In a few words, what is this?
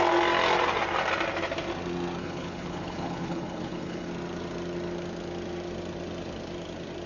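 plate compactor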